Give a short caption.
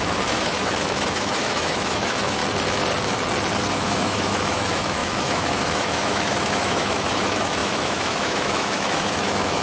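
Hirth F-33 single-cylinder two-stroke engine and propeller running steadily at cruise power, with heavy wind rush over the open cockpit.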